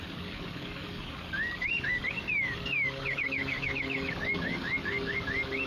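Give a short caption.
Antique French singing bird automaton's bellows-driven piston whistle playing mechanical birdsong: quick warbling trills and sliding whistled notes in two long phrases.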